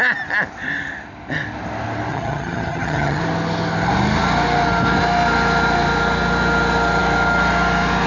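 A job-site machine engine speeds up about three and a half seconds in, its pitch rising, then runs steadily at the higher speed.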